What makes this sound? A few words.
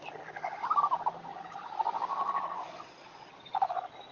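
animal calls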